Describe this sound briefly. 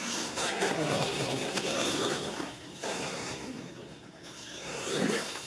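R/C monster truck's motor whining, its pitch rising and falling with the throttle, over the noise of its tyres running on concrete.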